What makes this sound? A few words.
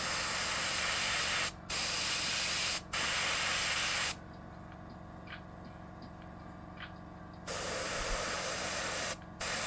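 airbrush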